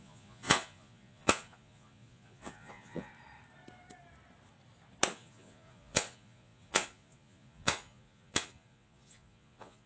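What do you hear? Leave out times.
A heavy cleaver-like knife chops through raw pork knuckle into a wooden stump block.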